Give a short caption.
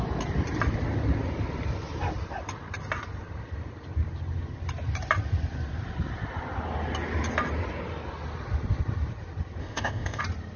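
Metal spoon clinking and scraping against a stainless steel mixing bowl as a salad is tossed and served, in many short sharp clicks. Motor vehicles pass in the background, swelling up and fading away a few times.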